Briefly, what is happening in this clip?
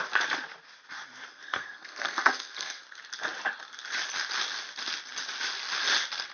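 Packaging being handled and unwrapped: crinkling and rustling in irregular bursts, with sharp clicks and knocks.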